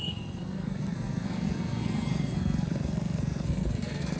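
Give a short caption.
A 2 kg paper-wrapped firecracker (paper vedi) smoulders with its fuse lit.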